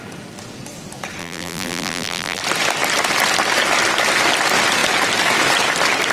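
Audience applauding, starting about half a second in and building into steady clapping.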